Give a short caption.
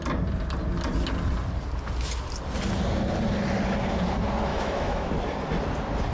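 A steel-mesh fence gate being handled.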